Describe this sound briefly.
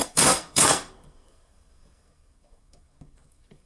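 Pneumatic air hammer with a chisel bit rattling against a dirt bike's lower steering stem bearing in short trigger bursts, driving the tapered bearing off the stem little by little. The blasts come in three groups.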